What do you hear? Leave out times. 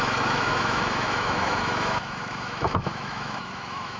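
Motorcycle running at road speed with wind rushing over the helmet-mounted microphone. After an abrupt cut it runs more quietly at low speed.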